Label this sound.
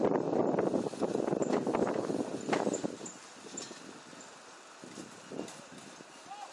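strand pusher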